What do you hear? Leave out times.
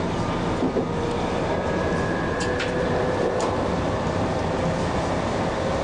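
Steady hum of an electric train standing still, heard from inside the cab, with a few faint small clicks.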